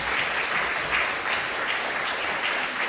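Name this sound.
applause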